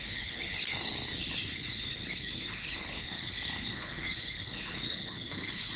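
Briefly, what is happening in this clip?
Chorus of insects and frogs: a steady high drone with many short, high chirps repeating irregularly.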